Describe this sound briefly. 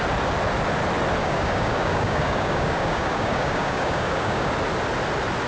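Onboard sound of an E-flite F-16 80mm electric ducted-fan model jet in flight: a steady rush of airflow and fan noise, with wind buffeting the wing-mounted camera's microphone.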